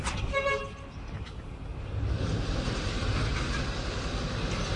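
A short toot, about half a second long, from a miniature railway locomotive's whistle near the start, followed from about two seconds in by a steady hiss over a low rumble.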